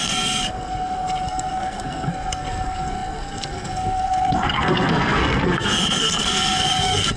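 Underwater sound picked up by a diver's camera: a steady hum from a boat's engine carried through the water, with a sharp knock about four and a half seconds in followed by a second or so of loud rushing, bubbling noise.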